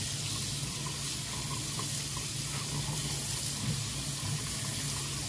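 Kitchen tap water running steadily into a sink and splashing over a gas furnace burner assembly held under the stream, washing dirt and rust debris out of the burners and their crossovers. The water starts abruptly right at the beginning.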